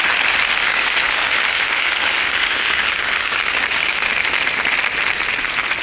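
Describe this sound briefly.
Audience applauding.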